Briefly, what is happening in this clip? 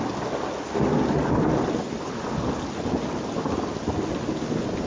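Steady heavy rain with thunder.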